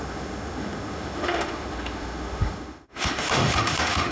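Hand-lever vegetable cutter pressing carrots through its blade grid. A single knock comes first, then after a brief break about three seconds in, a quick run of sharp clicks and clacks.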